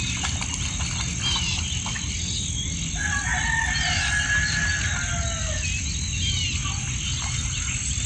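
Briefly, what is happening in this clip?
Chickens.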